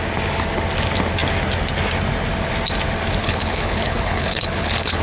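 Tire chains being handled and laid in the snow under a truck's tyre as makeshift wheel chocks: scattered metallic clinks and jingles of the chain links.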